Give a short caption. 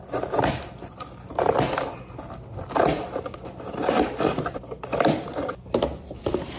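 Scissors cutting through a cardboard box.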